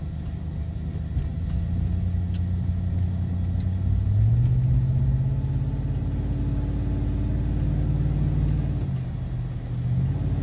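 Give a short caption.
A road vehicle's engine and tyres on a wet road, heard from inside the cabin.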